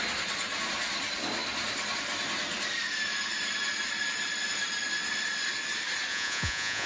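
Traub cam-operated single-spindle automatic lathe running: steady mechanical clatter with the hiss of cutting coolant pouring over the tooling. A thin high whine joins about two and a half seconds in.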